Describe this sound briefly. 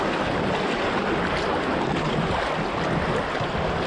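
River water rushing steadily around a plastic folding kayak running small rapids, with occasional short splashes from paddle strokes.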